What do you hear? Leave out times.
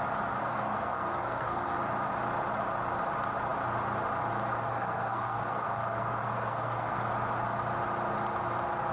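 Lagun manual knee mill running under load.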